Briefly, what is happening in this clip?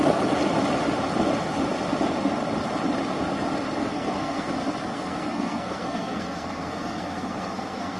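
A 4x4 van's engine running as the van drives into a river and wades across it, with water churning around the wheels. The sound fades steadily as the van moves away.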